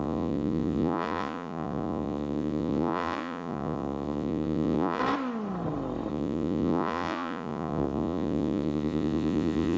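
Kawasaki Balius-II's 250 cc inline-four engine running through an aftermarket racing muffler, blipped five times about two seconds apart, each rev climbing sharply and dropping straight back to idle, then idling steadily for the last few seconds.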